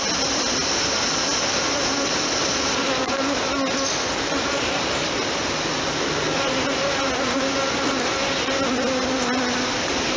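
Forest insect chorus: a steady high-pitched drone, with one high band cutting out about two and a half seconds in. Over it a flying insect buzzes close by, its wavering hum coming and going several times.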